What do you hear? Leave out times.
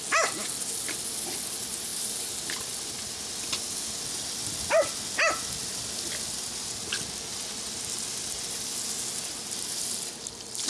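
Jack Russell terrier giving short, sharp barks, single or in quick runs.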